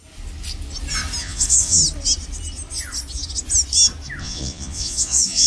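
Small birds chirping: short high chirps in quick runs, repeated every second or so.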